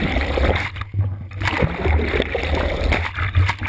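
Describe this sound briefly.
Water rushing and splashing against a GoPro camera held at the surface from a moving boat, a continuous churning wash.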